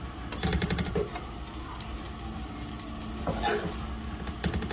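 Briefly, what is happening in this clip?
Three short bursts of rapid light clicking as hands spread shredded cheese over a tortilla in a cast-iron skillet.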